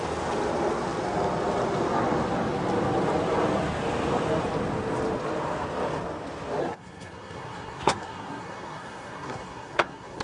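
A car engine running close by amid street noise, cutting off abruptly about seven seconds in; a single sharp click follows about a second later.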